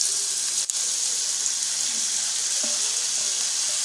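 Sliced onions sizzling in a hot frying pan as they are tipped in from a metal tray: a steady hiss with a brief break about a second in.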